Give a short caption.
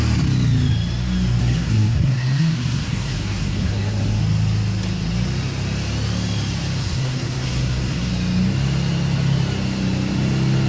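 Kawasaki Brute Force 750 ATV's V-twin engine running as the quad is ridden around, its engine speed rising and falling.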